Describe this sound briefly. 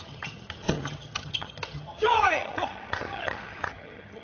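Table tennis rallies.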